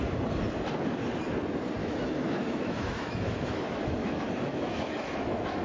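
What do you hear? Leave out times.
Santa Fe intermodal freight train passing close at speed, its wheels clattering over the rail joints behind a GE B40-8 diesel locomotive.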